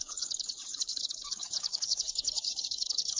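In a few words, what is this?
insects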